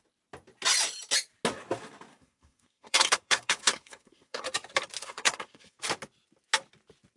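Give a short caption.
Irregular bursts of clattering and scraping with squeaks, from old wooden furniture and household clutter being handled and cleared out.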